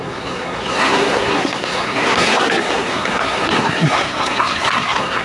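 Stream water splashing and sloshing around a landing net dipped into the shallow current, with many small splashes and gurgles. It grows louder about a second in.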